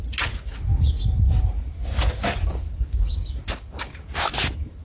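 Dry firewood sticks knocking and scraping against each other as they are pulled from a stacked pile: a handful of separate clatters, the loudest near the end, over a low rumble.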